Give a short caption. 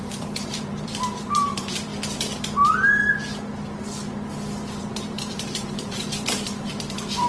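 Two white-bellied caiques wrestling on a metal counter: irregular clicks, taps and scuffles of feet and beaks, with flurries of wing flapping. Before a sudden cut, a few short rising parrot chirps over a steady low hum.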